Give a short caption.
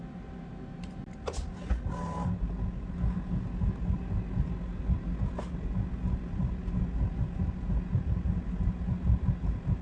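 CNC milling machine running steadily, its axes moving a Sharpie held in the spindle over an aluminum plate: a low machine hum with a few faint steady tones.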